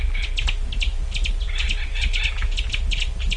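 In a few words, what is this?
birds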